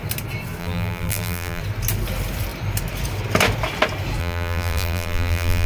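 Small sharp clicks and snaps as hands handle fleshy kalanchoe cuttings, the loudest a little past halfway with a smaller one just after, over a low steady rumble.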